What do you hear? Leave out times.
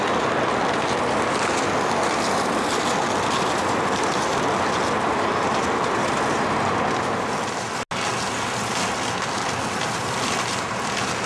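Steady rolling rumble of inline skate wheels on asphalt, mixed with wind on the microphone.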